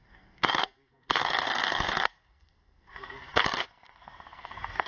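Airsoft rifle firing on full auto in three bursts: a short burst, then a longer one of about a second, then another short burst.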